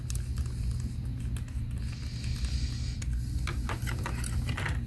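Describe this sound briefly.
Irregular small clicks and taps of a screwdriver and a 2.5-inch SSD in its plastic and metal mounting bracket being handled as screws are fitted, over a low steady hum.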